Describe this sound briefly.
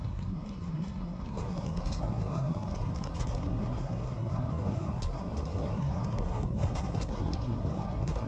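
Wind rushing over the microphone of a handlebar-mounted camera on a moving road bike, mixed with tyre noise on asphalt and scattered light ticks.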